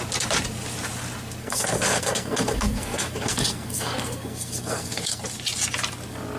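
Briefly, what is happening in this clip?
Paper sheets being slid and rustled by hand on a cutting mat, with scattered light clicks and taps at an irregular pace.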